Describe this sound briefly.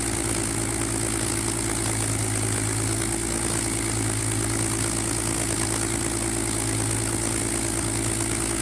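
Rolls-Royce Griffon V12 engine of a Spitfire Mk XIX idling steadily on an early ground run after being freshly installed.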